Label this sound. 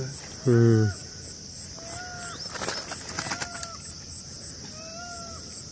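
insects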